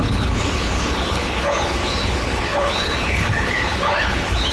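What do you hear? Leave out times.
Outdoor lake ambience with birds calling throughout: short, evenly pitched calls and higher chirps.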